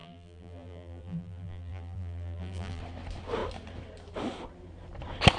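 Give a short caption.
Airsoft rifle firing.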